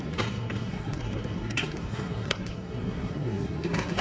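Supermarket background noise: a steady hum with a low tone running under it, broken by a few short sharp clicks and knocks.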